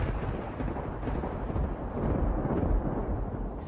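Thunder in a storm: a clap breaks out suddenly and rolls on as a long rumble.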